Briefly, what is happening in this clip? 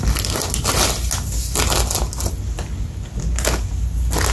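Crinkling and rustling from nitrile-gloved hands handling the paper drape and instruments during suturing.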